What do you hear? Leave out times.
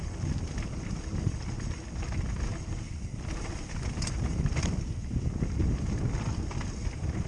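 Wind buffeting the microphone of a helmet-mounted camera during a fast mountain bike descent, a steady low rumble, with scattered clicks and rattles from the bike on the rough dirt trail.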